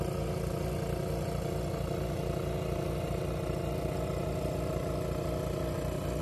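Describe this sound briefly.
Small engine driving a large-capacity water pump, running steadily at an even pace.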